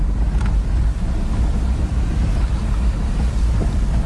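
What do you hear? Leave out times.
Heard from inside the cabin, a vehicle drives over a rough gravel and rock road: a steady low rumble of engine and tyres, with a few faint knocks from the bumpy surface.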